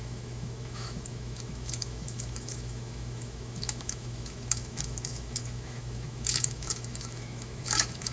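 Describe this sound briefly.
Ice cubes clinking and knocking against a stainless steel water bowl as a puppy paws and noses at them: irregular sharp clicks, a few much louder than the rest.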